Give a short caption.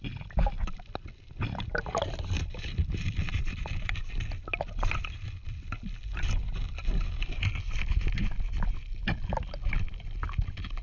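Underwater sound picked up by a camera in its housing: water rushing and gurgling with scattered clicks and knocks.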